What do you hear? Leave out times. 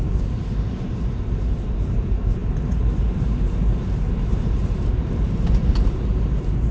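A car driving, heard from inside the cabin: a steady low rumble of the engine and tyres on a wet road.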